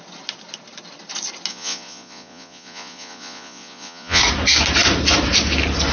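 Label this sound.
knife cutting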